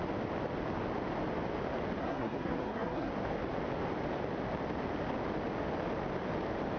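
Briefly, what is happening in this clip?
Steady rushing airflow noise of a Skyshadow S800 FPV flying wing in cruise, picked up by its onboard camera as air streams past the airframe. It is loud and even, with no change in pitch or level.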